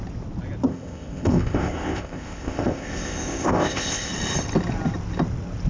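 Wind buffeting the microphone and water rushing past the hull of a racing sailboat under way, with several sharp knocks from deck gear.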